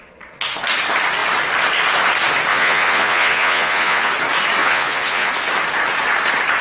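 Audience applauding, starting abruptly about half a second in and beginning to die away near the end.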